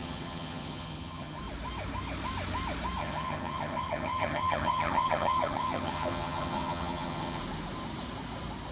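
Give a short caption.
Traffic passing on a rain-wet highway, with steady tyre hiss and engine noise from coaches and trucks.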